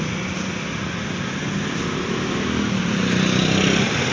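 Street traffic running steadily with engine hum, and a short vehicle horn toot near the end.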